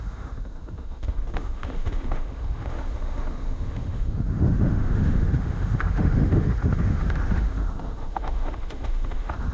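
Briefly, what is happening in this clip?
Mountain bike descending a loose gravel and dirt trail: wind buffets the microphone over a steady rumble of tyres on stones, with frequent clicks and knocks from the bike rattling over the rough ground.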